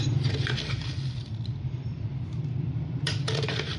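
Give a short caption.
Metal spoon clinking against a ceramic mug as sugar is spooned in.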